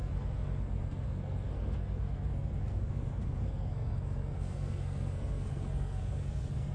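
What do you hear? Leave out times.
In-cab sound of a MAN TGX 18.470 truck on the move: the 12.4-litre straight-six diesel's steady low drone under road and tyre noise. The drone swells and eases a few times as the engine load changes.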